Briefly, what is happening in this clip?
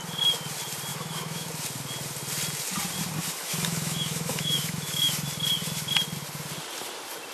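Leopard growling, a low rumble that runs in long stretches with short pauses between breaths. A cricket chirps in quick repeated runs over it.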